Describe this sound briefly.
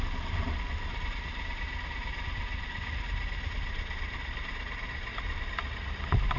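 Motorcycle riding noise on a bike-mounted camera: wind rushing over the microphone over the engine's low rumble.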